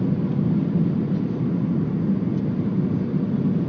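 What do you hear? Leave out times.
Airliner cabin noise on approach to landing: a steady low rumble of jet engines and airflow heard from a window seat, with the flaps extended.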